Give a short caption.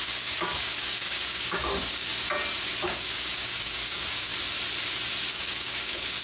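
Shrimp sizzling steadily in two stainless-steel skillets on a gas stove.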